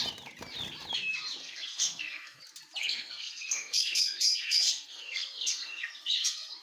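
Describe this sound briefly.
Many small cage birds chirping and squeaking in quick, overlapping high calls, with some wing flutters.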